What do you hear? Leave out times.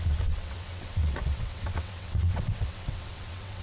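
Laptop keys being typed in short bursts, heard mostly as dull thumps with a few sharper clicks, over a steady low hum.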